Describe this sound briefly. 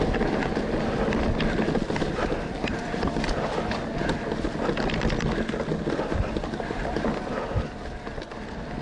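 Mountain bike riding over a rough trail: wind rushing over the microphone, with the bike's tyres and frame rattling and clicking over stones.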